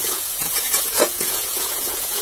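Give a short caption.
Turmeric masala frying in oil in a metal kadai, a steady sizzle, while a spatula stirs it with scraping and scattered sharp taps against the pan.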